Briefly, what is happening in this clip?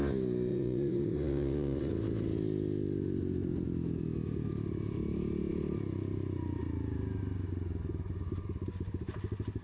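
KAYO TD125 dirt bike's 125cc single-cylinder four-stroke engine running under way.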